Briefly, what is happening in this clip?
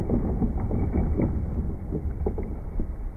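Wood creaking and knocking irregularly over a steady low rumble, like a heavy wooden cart or wooden hull under strain.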